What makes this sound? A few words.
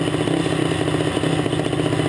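race car engine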